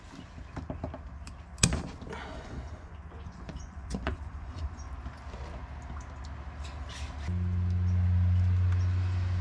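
Hydraulic steering hoses being snipped with side cutters and handled, giving a few sharp clicks and snaps, the loudest about one and a half seconds in. About seven and a half seconds in, a steady low machine hum starts and becomes the loudest sound.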